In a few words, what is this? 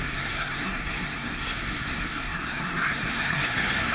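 snowmobile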